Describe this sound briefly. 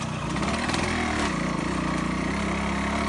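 Yamaha RX-100's two-stroke single-cylinder engine running under way on the motorcycle.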